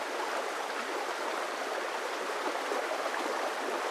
Vyžuonos, Lithuania, at abandoned watermill
River Dusyna at the remains of old watermill
Utenos rajono savivaldybė, Utenos apskritis, Lietuva